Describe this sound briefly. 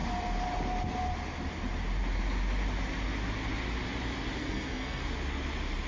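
DB class 426 electric multiple unit pulling away and moving off.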